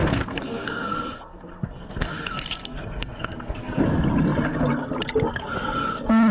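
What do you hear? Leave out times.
Scuba regulator breathing heard underwater: two long rushes of gurgling exhaust bubbles, with quieter bubbling between them.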